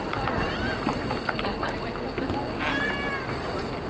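Players calling and shouting across an open soccer field, one call near the start and another about three seconds in, over steady outdoor background noise with a few faint knocks.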